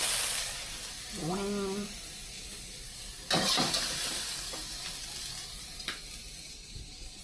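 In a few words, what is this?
stir-fry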